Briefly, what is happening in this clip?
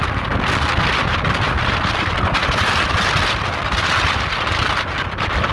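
Rough storm sea breaking against a sea wall.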